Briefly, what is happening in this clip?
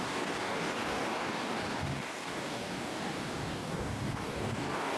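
Small waves breaking and washing up a sandy beach.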